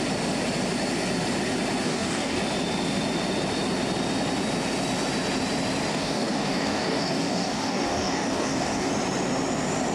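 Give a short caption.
SRN4 hovercraft's Rolls-Royce Marine Proteus gas turbines driving its propellers and lift fans, running loudly as a steady rushing roar.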